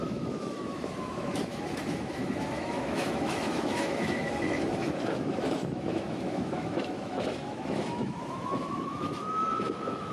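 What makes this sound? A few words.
siren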